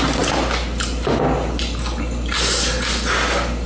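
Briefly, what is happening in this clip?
A person eating ramen noodles: several short, wet slurps and chewing sounds, spaced out at irregular intervals.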